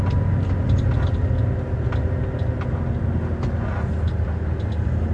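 A truck's diesel engine running steadily at low speed, heard from inside the cab, with a few faint light clicks.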